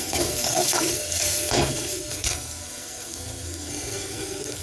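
Perforated metal spatula scraping and tapping against a kadhai while stirring a spiced stuffing that sizzles in the oil. The strokes stop about two and a half seconds in, leaving a steady, quiet sizzle.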